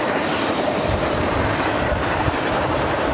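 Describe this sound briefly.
Cars of a long intermodal freight train rolling past, with the steady noise of steel wheels on the rails and a steady tone running under it.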